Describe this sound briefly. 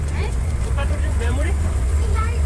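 Engine of a heavy road vehicle running with a loud, steady low drone, heard from inside the driver's cab.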